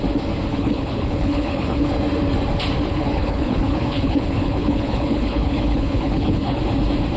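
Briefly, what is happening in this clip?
Passenger train running at speed, heard from an open coach doorway: steady rumble and rattle of the wheels on the rails, with a steady hum.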